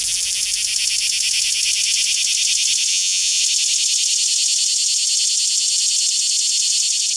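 A cicada singing: one steady, high, rapidly pulsing buzz, made by the vibrating tymbal membranes on its abdomen rather than by rubbing its wings.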